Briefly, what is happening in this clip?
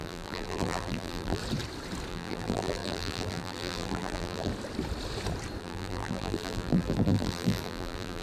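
Fast river current rushing and splashing around a kayak running a riffle, with wind buffeting the microphone.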